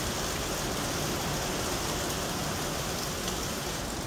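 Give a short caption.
Steady rain from Hurricane Michael falling on wet grass, pavement and parked cars, swelling and easing a few times.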